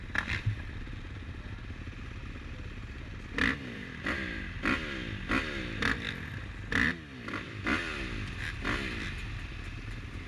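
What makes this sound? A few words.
motorcycle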